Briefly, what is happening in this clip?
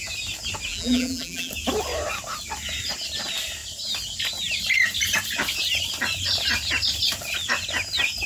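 A flock of chickens clucking now and then while foraging, with a few louder calls, over a constant high chirping.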